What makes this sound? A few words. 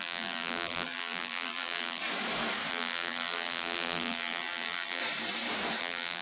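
steam locomotive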